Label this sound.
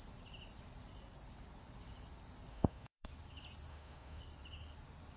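insects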